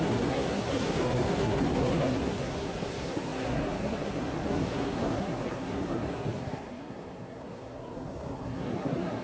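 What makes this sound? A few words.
ocean waves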